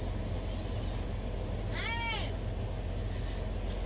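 Steady low rumble of an idling truck engine heard from inside the cab. About two seconds in, the small dog gives a single short whine that rises and falls in pitch.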